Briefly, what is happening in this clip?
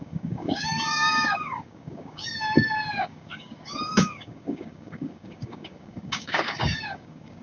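Kittens meowing.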